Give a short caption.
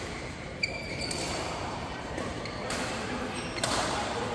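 Badminton doubles rally.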